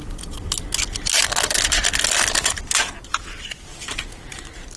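AA batteries clicking and clattering against each other and the trail camera's plastic battery compartment as they are handled, in a quick run of sharp clicks for a couple of seconds, about a second in.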